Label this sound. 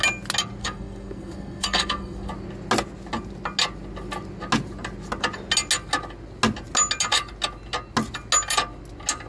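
spanner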